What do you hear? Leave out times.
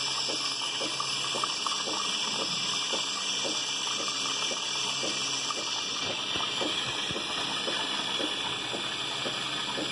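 Faber coffee machine brewing.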